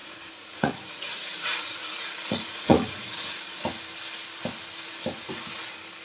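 Wooden spatula stirring grated carrot halwa in a stainless steel pan: about eight knocks against the pan, with soft scraping between them.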